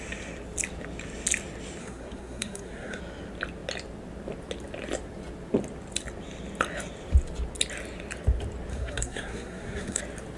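A person chewing a mouthful of food, with many small scattered mouth clicks. There are two soft low thumps about halfway through.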